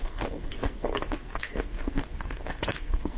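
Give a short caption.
Close-miked biting and chewing of frozen food.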